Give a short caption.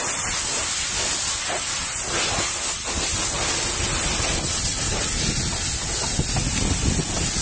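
High-pressure water jet from a pressure washer lance hissing steadily against a truck's side panels and steps, its tone shifting a little as the jet moves over the surfaces.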